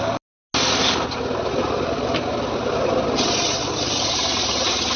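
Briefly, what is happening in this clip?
Engine-driven homemade circular-saw sawmill ripping a teak log lengthwise.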